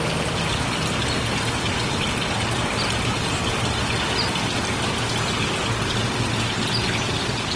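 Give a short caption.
Tiered garden fountain, water trickling and splashing steadily.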